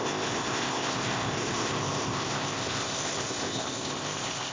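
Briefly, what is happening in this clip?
Tinplate toy train running on tinplate track: its electric motor whirring and wheels clattering on the rails, steady throughout, with a constant low mains hum underneath.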